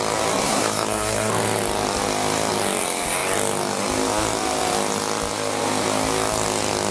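Two-stroke chainsaw engine running steadily while being juggled, its pitch wavering a little.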